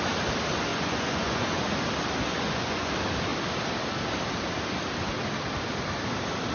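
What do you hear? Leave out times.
Steady rush of Fukiware Falls, a wide curtain waterfall on the Katashina River, pouring over a rock ledge into its gorge.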